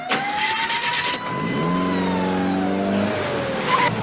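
A dune buggy's engine starts with a rough burst and then revs up as the buggy pulls away. Over it, a siren wails slowly, rising and then falling in pitch.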